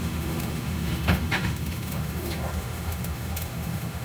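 Sliced green onions frying in oil in a frying pan, a steady sizzle with fine crackles. A brief knock sounds about a second in.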